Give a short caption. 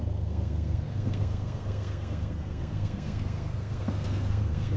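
Steady low rumble of a boat at sea, with the twin outboard motors idling under wind and water noise and a few faint clicks.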